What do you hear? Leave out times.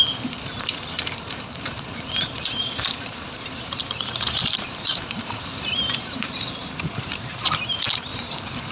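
Bicycle rolling along a paved path: a low steady rumble with scattered sharp clicks and rattles.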